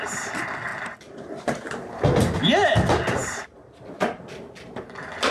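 Skateboard wheels rolling on pavement with a few sharp clacks of the board, under a voice shouting "Yes!" at the start, about halfway and again at the end.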